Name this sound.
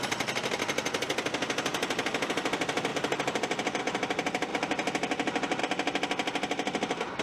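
hydraulic hammer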